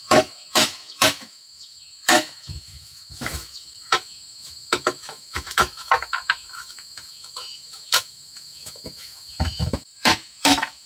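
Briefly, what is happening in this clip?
Irregular sharp knocks of a hand tool striking bamboo, sometimes in quick pairs.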